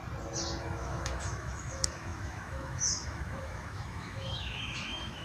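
Scattered short, high bird chirps over a faint low background rumble. A thin, steady high note comes in near the end.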